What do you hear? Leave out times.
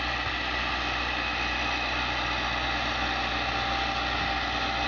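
Massey Ferguson tractor's diesel engine running steadily under load while pulling a spring-tine cultivator through the soil.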